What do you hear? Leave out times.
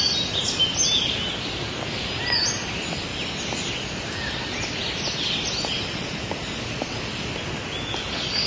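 Outdoor ambience of birds chirping and singing over a steady background hiss.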